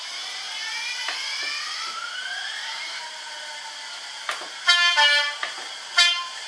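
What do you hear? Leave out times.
Sound-fitted OO gauge model diesel locomotive's sound decoder playing through its speaker.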